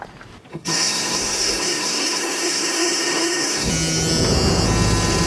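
School bus engine being started: a steady electric buzz begins suddenly about half a second in, and about three seconds later a low engine rumble joins as the engine runs, with the buzz fading back.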